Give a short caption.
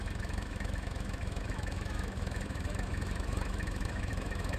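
Classic cars, among them a 1970s Ford Pinto, driving slowly past one after another, their engines running at low speed.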